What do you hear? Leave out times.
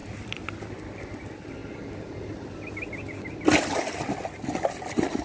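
Water splashing from wet hands over an open fish-carrier bag.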